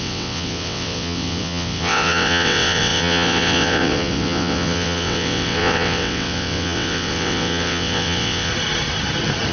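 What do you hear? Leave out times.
Steam hissing out around the cylinder of an 1890s Atlas automatic steam engine.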